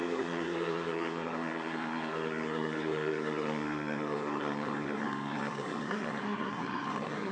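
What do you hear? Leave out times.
ASC T-135 rotating tornado siren winding down after being switched off.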